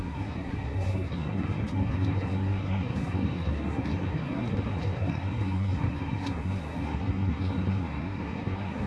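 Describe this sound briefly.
Inside the cab of a John Deere 8RX 410 four-track tractor cruising on tarmac at about 43 km/h: a steady engine hum over the low rumble of its rubber tracks on the road.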